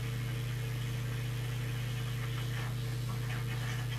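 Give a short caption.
Steady low electrical hum with evenly spaced overtones, unchanging throughout, with a few faint small ticks over it.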